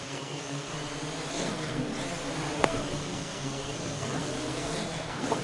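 Quadcopter's propellers buzzing faintly, the pitch wavering as it manoeuvres, with a single sharp tap about two and a half seconds in.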